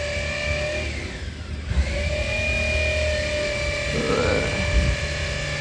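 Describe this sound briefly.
A steady mechanical whine over a low rumble, like a small motor running.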